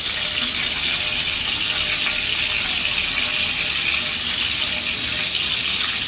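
Cubes of pork belly sizzling steadily in their own rendered fat in a stainless-steel electric skillet, cooking without added oil.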